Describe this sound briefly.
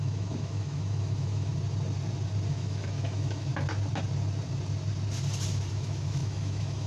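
A steady low machine hum.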